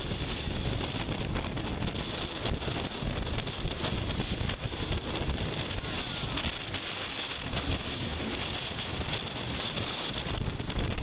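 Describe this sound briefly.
Wind buffeting the microphone and water rushing and breaking along the hull of a sailboat heeled over under sail.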